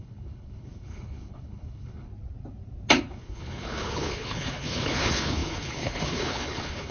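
A single sharp click from the capsule's wall control-panel switch about three seconds in, as the cabin light goes off. It is followed by a soft rushing noise that swells and eases for about four seconds.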